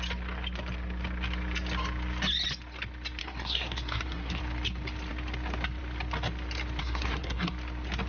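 A mixing bucket on a Bobcat compact track loader churns a damp earth-and-gravel rammed-earth mix: its paddles scrape and the gravel rattles over the loader's steady engine drone. About two seconds in, one of the drone's steady tones drops out and the sound dips briefly.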